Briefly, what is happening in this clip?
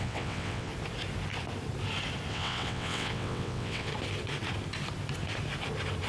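Hands handling and turning over a cardboard box with a plastic window: faint clicks, taps and rustling scrapes.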